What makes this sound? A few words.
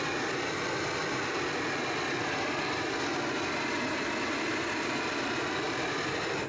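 propane torch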